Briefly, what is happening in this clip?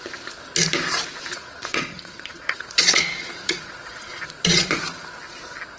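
Metal spoon stirring halved plums and sugar in a stainless steel pot, knocking and scraping against the pot's side in repeated sharp clinks.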